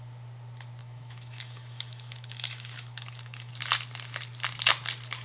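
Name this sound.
foil wrapper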